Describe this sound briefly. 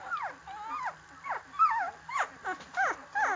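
13-day-old Samoyed puppies whimpering.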